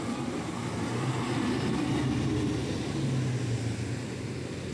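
Road traffic, with a motor vehicle's engine passing close by: a low rumble that swells about a second in, peaks around two seconds, and eases off near the end.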